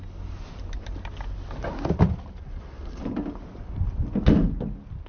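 Tools and test leads clattering in a toolbox as they are rummaged out by hand: scattered light clicks and rattles, with two louder knocks, one near the middle and one about four and a half seconds in.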